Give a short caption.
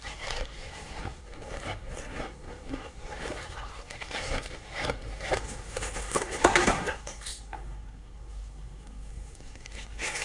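Biting and chewing chunks of frozen freezer frost and ice.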